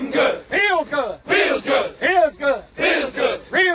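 A group of men chanting a military marching cadence, their shouted lines falling in a steady marching rhythm.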